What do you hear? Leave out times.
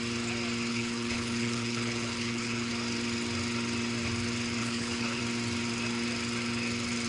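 Engine of a Eurodig Dumpy 800 compact machine running at a steady, even speed, a constant drone with no change in pitch, while its boom lowers a hanging bucket.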